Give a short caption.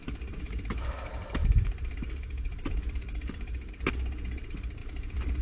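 Bicycle rattling and clicking as it rolls over a rough concrete road, with irregular sharp ticks from its parts and a steady low rumble of wind on the microphone.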